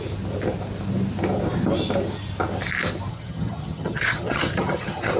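A hamster nibbling and chewing a piece of hamster muffin: faint, with a few short crunchy bites about halfway through and a cluster of them near the end.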